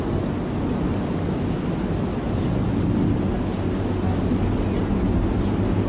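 Steady rush of wind and rain from a severe thunderstorm with a tornado bearing down, an even roar with no distinct claps or bangs.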